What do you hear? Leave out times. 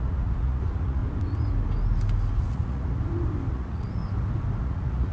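Backyard ambience over a steady low rumble.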